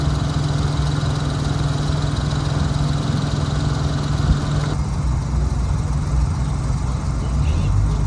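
Steady outdoor background noise with a constant low hum and rumble; the higher part of the sound drops away suddenly about four and a half seconds in.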